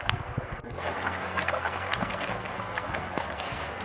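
Shallow trout stream rushing and rippling over stones. A steady low rumble joins it from about a second in.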